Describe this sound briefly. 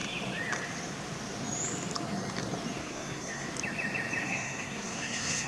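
Forest ambience of wild animal calls.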